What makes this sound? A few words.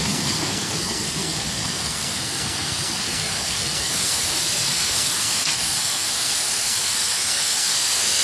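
steam locomotive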